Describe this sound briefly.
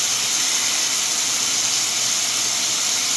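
Steady hiss of water running from the grooming tub's sprayer onto a wet dog's coat.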